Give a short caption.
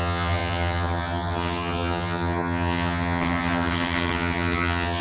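Massey Ferguson 385 tractor's four-cylinder diesel engine running steadily under load while pulling a tine cultivator through the soil.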